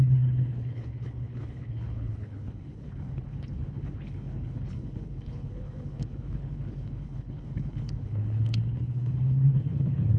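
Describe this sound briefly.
A person chewing a soft cookie close to the microphone. Low, muffled chewing comes and goes in stretches, with scattered small clicks.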